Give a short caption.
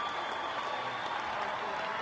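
Large concert audience applauding steadily.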